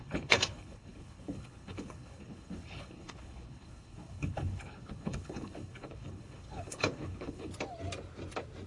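Small metallic clicks and ticks, scattered irregularly: a big nut and flat washer being threaded by hand onto a bolt through a steel harness-bar bracket.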